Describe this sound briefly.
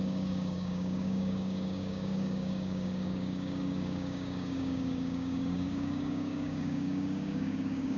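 Diesel engine of a loaded logging truck pulling hard up a gravel grade. It runs steadily with small shifts in pitch and grows gradually louder as the truck approaches.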